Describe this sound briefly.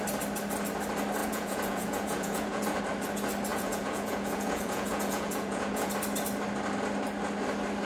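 Chunker shears snipping through a dog's coat in quick runs of small clicks, over a steady electric hum.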